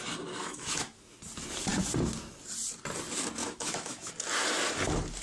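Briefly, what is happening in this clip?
Cardboard laptop-box packaging being handled: the box lid and flaps scrape and slide, and the white foam padding rubs, in irregular rustling strokes with a couple of soft knocks.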